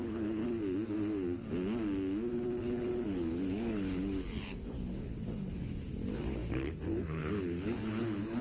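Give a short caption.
Motocross dirt bike engines revving hard, rising and falling in pitch again and again as the throttle is worked and the gears are shifted through.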